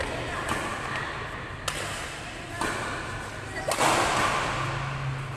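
Badminton rackets striking a shuttlecock in a rally: sharp, snapping hits about a second apart, echoing in a large hall.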